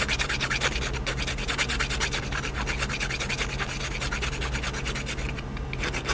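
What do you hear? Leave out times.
Hand file rasping across a resin 3D print in bursts of quick strokes with short pauses, smoothing off support marks and surface imperfections.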